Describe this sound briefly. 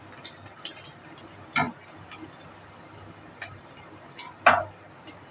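A slotted skimmer spoon clicking against a stainless steel pan while fried pieces are lifted out of the oil: a few separate sharp taps.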